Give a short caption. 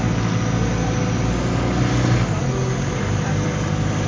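Diesel engine of an Atlas wheeled excavator running steadily while it works its arm.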